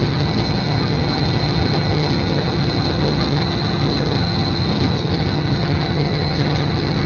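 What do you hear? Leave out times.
Biodegradable-bag blown-film extrusion machine running: a steady mechanical drone from its electric motor and extruder drive, with a steady high whine over it.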